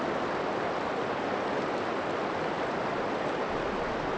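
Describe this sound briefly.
A river running over stones.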